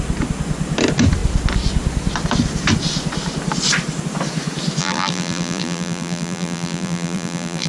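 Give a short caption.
Clicks and taps of small steel parts and hand tools being handled and set down on a cutting mat.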